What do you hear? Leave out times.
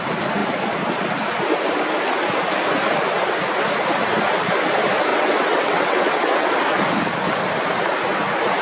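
Mountain river rushing.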